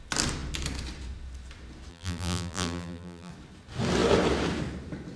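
Hands working a painted canvas off its wooden stretcher frame: a few sharp clicks and knocks, then a louder rasping noise about four seconds in.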